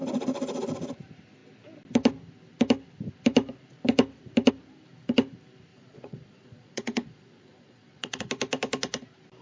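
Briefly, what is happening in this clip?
Hand tools cutting a joint in a pine frame held in a bench vise.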